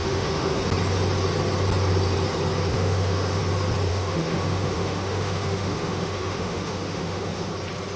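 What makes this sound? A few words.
car engine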